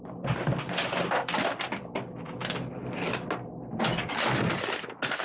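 Irregular clicking, tapping and knocking of small objects, such as a plastic container, being handled on a desk.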